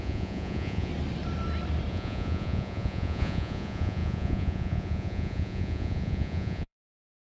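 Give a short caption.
Steady, even rumble of a jet airliner's cabin in flight.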